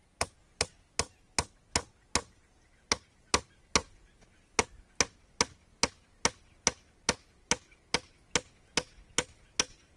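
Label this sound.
impacts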